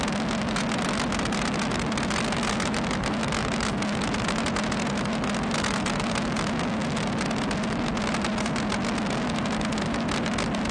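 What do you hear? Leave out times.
Steady wind rush and road rumble on a road bike's action camera while riding on tarmac, with a constant low drone underneath.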